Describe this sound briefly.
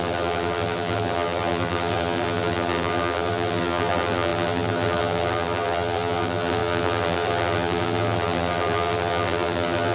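Tow boat's engine running steadily at speed, a constant drone with a low hum and several steady tones, over the rushing hiss of water and wind.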